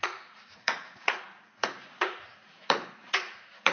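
Table tennis rally: a ping-pong ball clicking in turn off paddles and the table, about eight sharp pops at an even pace, each with a short ring.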